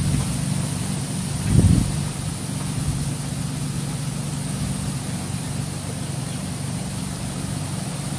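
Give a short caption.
A steady low engine hum.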